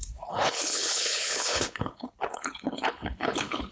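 Instant noodles slurped into the mouth in one long slurp of about a second and a half, followed by wet chewing with many quick smacks and clicks.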